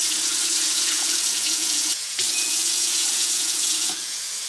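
Kitchen tap running into a rice cooker's inner pot and sink while rice is rinsed of its starch, a steady rush of water with a low steady tone in it. It breaks briefly about two seconds in and turns quieter near the end.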